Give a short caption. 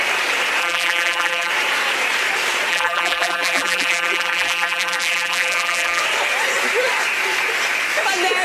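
Steady applause from a studio audience.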